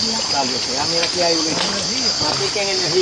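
Steady high-pitched chorus of night insects, with people's voices talking over it.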